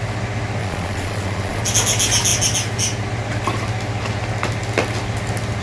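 A plastic water bottle handled while drinking: a brief crinkling crackle about one and a half seconds in, then a few soft clicks, over a steady low hum.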